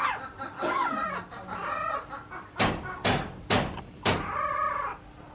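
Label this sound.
puppy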